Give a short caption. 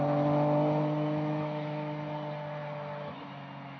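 Two rally cars driving past at speed on a gravel stage, one after the other.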